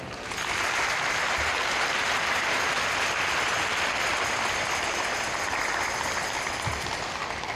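Audience applauding, starting about half a second in and slowly tapering off.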